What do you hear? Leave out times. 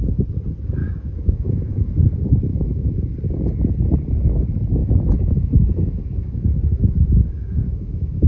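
Wind buffeting the microphone: a low, gusting rumble with no tone in it.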